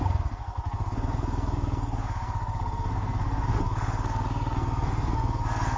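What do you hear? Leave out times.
Royal Enfield Himalayan's 411 cc single-cylinder engine running at low revs with a steady, even thumping as the bike is ridden slowly over grass.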